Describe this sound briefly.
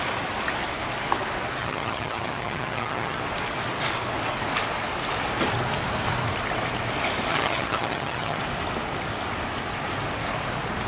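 Shallow seawater washing against a rocky shoreline: a steady rushing noise.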